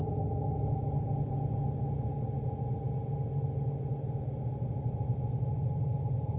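Lo-fi atmospheric black metal demo recording: a dense, muffled, steady low drone with no clear drumbeat.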